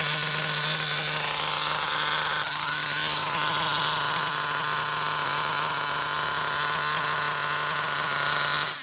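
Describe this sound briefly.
Nitro engine of a 1/8 scale on-road RC car, a .21 non-pull-start.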